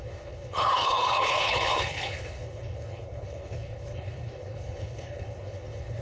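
Aerosol can of Whipshots vodka-infused whipped cream sprayed straight into the mouth: one hiss of about two seconds, starting about half a second in.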